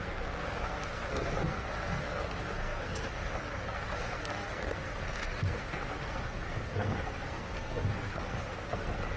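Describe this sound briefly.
Peppers, onions and freshly added yellow squash sautéing in olive oil in a steel pot: a steady sizzle with a few faint pops.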